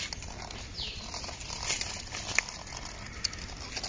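Plastic toy bicycle pushed by hand along a concrete wall: faint light clicks and rolling over an even outdoor hiss, with a short falling chirp about a second in.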